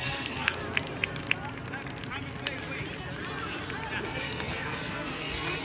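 Indistinct voices of children and adults calling across an outdoor soccer field, over a steady low outdoor rumble. Two sharp knocks stand out about a second and one and a half seconds in.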